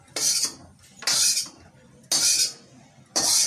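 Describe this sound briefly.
A metal spoon scraping and knocking in a kadhai (wok), scooping cooked bhujiya out onto a plate.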